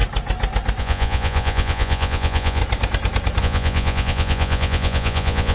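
Engine running with a rapid, even chugging beat, about ten beats a second, that cuts off abruptly near the end.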